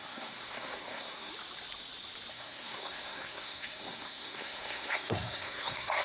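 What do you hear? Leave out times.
Kayak paddle strokes splashing in a shallow, rippling stretch of river.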